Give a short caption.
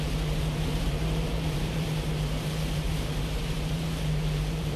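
Steady drone of a 1-ton box truck cruising on a highway, heard from inside the cab: an even engine hum with low road rumble and the hiss of tyres on a rain-soaked road.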